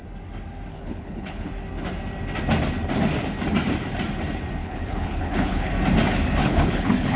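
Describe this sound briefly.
Two CSX diesel locomotives passing close by, engines running, with wheels clicking over the rails.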